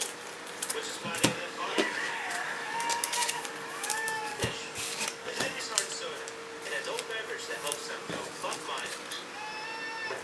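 Light handling sounds of trading cards and foil packs on a table: scattered soft clicks and taps, over a faint steady hum and a few faint voice-like sounds.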